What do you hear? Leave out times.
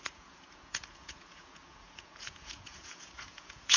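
Scattered light clicks and ticks from handling a plastic backpack-strap camera mount.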